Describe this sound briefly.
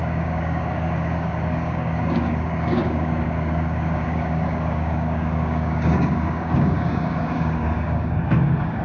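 Bobcat T300 tracked skid steer loader's diesel engine running steadily, with a few knocks scattered through.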